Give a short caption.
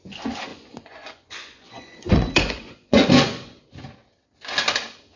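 Irregular knocks, clatters and scrapes of plastic and metal dishwasher panels being handled and fitted together.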